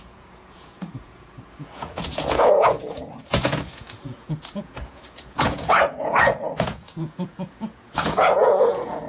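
A dog barking at a bathroom scale on the floor, in several loud bursts that begin about one and a half seconds in.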